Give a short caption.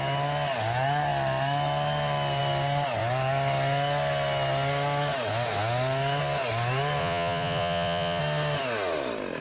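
Two-stroke chainsaw cutting into a standing tree trunk at full throttle.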